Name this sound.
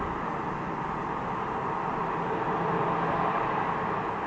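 road traffic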